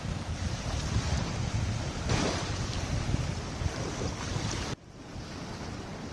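Small waves lapping and washing over the sand in shallow lagoon water, with wind buffeting the microphone. The sound drops suddenly about four and a half seconds in and goes on more quietly.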